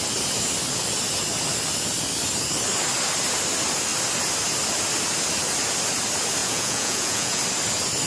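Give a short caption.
Screw air compressor venting air in a loud, steady hiss after coming off load at its upper pressure setting of about 110–125 psi, running unloaded as its motor current falls.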